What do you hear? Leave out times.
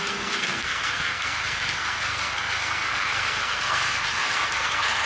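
Several battery-powered Plarail toy trains running on plastic track: a steady whir of small motors and gears, with wheels clattering over the track joints.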